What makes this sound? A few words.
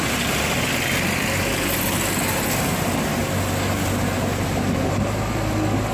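traffic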